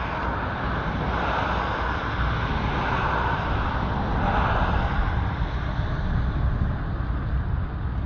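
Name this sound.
vehicle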